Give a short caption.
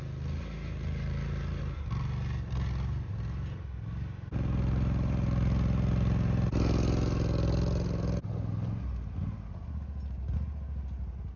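Argocat Avenger 8x8 ATV's engine running and revving under load as it crawls over rough ground.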